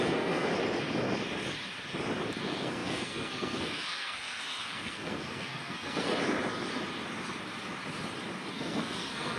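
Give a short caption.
John Deere 6215R tractors working in the field.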